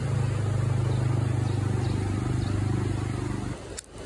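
A motor vehicle's engine running at a steady low pitch over the rush of a shallow river, cutting off abruptly near the end. Then a single sharp crack as a roasted peanut shell is snapped open by hand.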